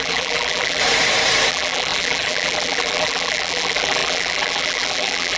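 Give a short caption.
Band sawmill running steadily, its blade sawing through a large log, a continuous machine drone with a high steady tone.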